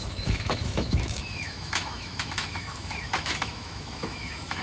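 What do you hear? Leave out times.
Birds chirping in many short calls.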